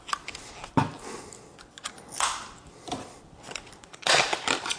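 Handling noises from an LED tube light as someone tries to pull a fitted part off it by hand: a few scattered sharp plastic clicks and light scrapes, with a louder rustling scrape about four seconds in.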